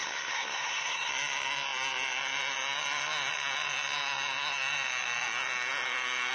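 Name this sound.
model engine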